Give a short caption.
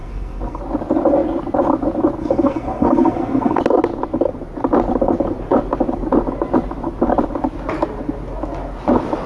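Handling noise from a handheld camera.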